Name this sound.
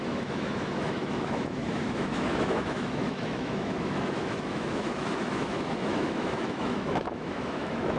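freight train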